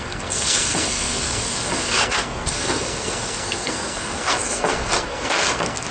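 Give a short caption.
WD-40 aerosol can spraying onto a milling machine's table and vise.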